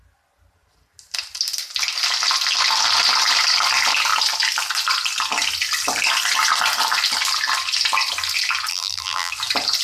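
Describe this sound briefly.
Cashews frying in hot oil in a kadai.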